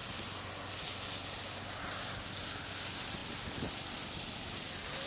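Hydroseed mulch slurry jetting from a hose nozzle in a steady, loud hiss, with a faint low hum underneath.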